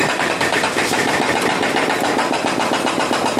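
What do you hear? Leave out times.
Demolition excavator at work on reinforced concrete.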